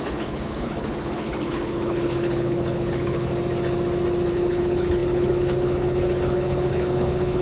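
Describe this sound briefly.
Front-loading washing machine spinning up toward full spin speed: a steady motor and drum hum whose tone slowly rises in pitch as the drum speeds up.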